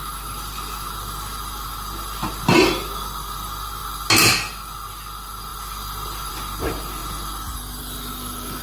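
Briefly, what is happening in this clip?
Lemons being cut on a wooden board and squeezed by hand into a ceramic bowl: small clicks and the drip of juice.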